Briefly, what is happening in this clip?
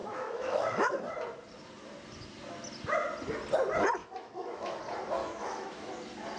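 Several kennelled dogs barking at once, overlapping barks that keep up without a pause.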